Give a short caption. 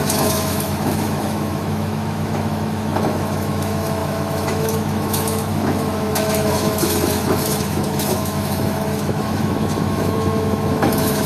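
Hitachi Zaxis excavator's diesel engine running steadily under load, with a hydraulic whine that comes and goes, while its hydraulic pulverizer crushes brick and concrete rubble in irregular cracks and crunches.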